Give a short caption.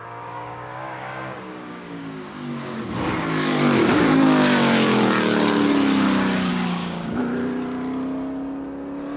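Racing car engine accelerating hard through the gears as a car passes close, the pitch climbing and dropping at each shift before it fades into the distance.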